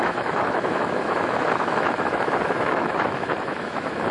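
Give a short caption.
Vehicle driving along a gravel road: steady engine and tyre noise with gravel crunching under the wheels, and wind buffeting the microphone.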